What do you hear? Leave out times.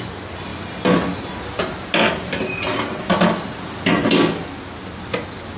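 Glass turntable tray and its roller support clinking and clattering as they are set into an LG convection microwave's stainless-steel cavity: a series of short knocks and rattles.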